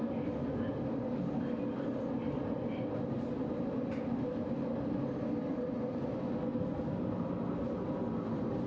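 Sanriku Railway single-car diesel railcar running along the line, heard on board: a steady drone of engine and wheels on the track, with a few light clicks from the rails.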